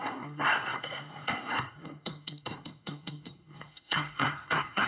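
Carbon bicycle handlebar being handled: a scraping rub, then a run of quick sharp knocks, the loudest four or five near the end.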